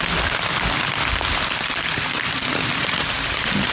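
Rain falling, a steady hiss with many scattered drops ticking on a hammock tarp.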